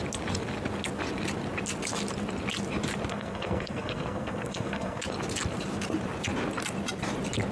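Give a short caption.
Close-miked chewing of boiled eggs coated in masala, with frequent sharp mouth clicks and smacks.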